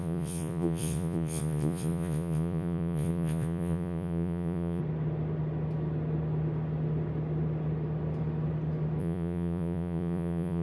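Hand ratchet wrench clicking about three times a second, backing off 12 mm turbocharger manifold nuts that are barely tight. The clicking stops about three and a half seconds in, leaving a steady low hum.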